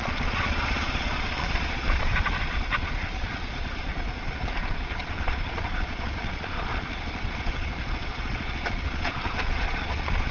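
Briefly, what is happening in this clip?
Kawasaki KLR dual-sport motorcycle's single-cylinder engine running steadily as it rides over a rocky dirt track, mixed with wind noise on the helmet-mounted microphone and scattered small clicks from stones and the bike rattling.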